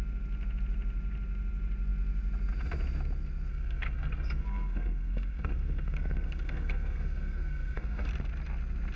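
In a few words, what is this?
off-road vehicle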